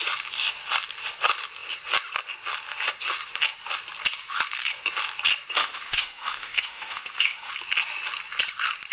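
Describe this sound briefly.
Close-miked chewing of a mouthful of black sesame seeds: dense, continuous crunching and crackling.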